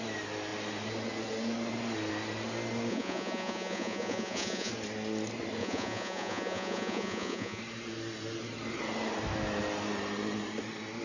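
Shark upright vacuum cleaner running steadily as it is pushed over a rug, its motor hum wavering slightly in pitch. A brief crackle comes about four and a half seconds in.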